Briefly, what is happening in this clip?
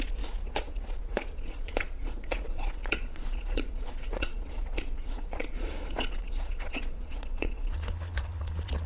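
Close-miked eating sounds: biting into and chewing boneless sauced fried chicken and spicy stir-fried Buldak noodles, with many short, irregular crunches and wet mouth sounds over a steady low hum.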